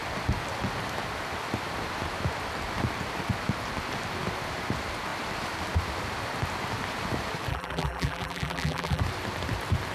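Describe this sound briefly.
Heavy rain falling steadily, with many sharp drips and splashes landing close by.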